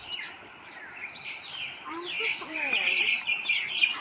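Many small birds chirping at once, a dense chorus of short high overlapping chirps that thins briefly about a second in and grows busier in the second half.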